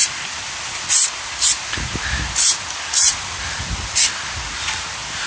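Aerosol can of grey spray paint giving six short hisses, roughly one a second, as the paint is sprayed on in quick dabs.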